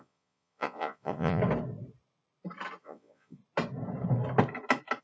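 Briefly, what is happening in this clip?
Two bursts of clattering knocks and dull thumps.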